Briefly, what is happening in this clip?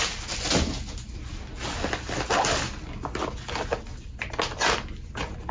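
Crinkling and tearing of a padded paper mailer being cut and pulled open by hand, in scattered bursts.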